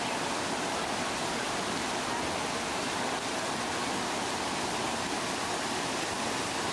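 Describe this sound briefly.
Steady, loud rush of spraying and splashing water from the fountains of a splash-pool play area.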